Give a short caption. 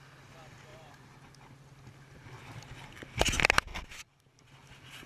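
Fishing line being reeled in on a conventional revolving-spool reel as a small sea robin is brought up, over a steady low hum.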